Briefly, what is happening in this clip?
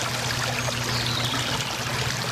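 A shallow creek running steadily over rounded stones and pebbles.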